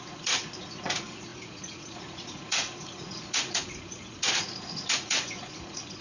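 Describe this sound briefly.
Irregular sharp clicks and taps of a Wild Thing cat toy being batted about by cats on a tile floor, some clicks loud and some faint, over a steady low hum.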